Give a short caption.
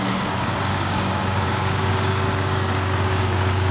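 Walk-behind gas lawn mower engine running steadily as the mower is pushed across grass.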